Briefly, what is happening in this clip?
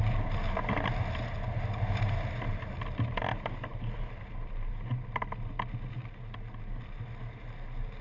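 Wind rushing over a camera mounted on a hang glider in flight.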